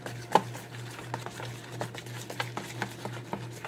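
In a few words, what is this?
slime stirring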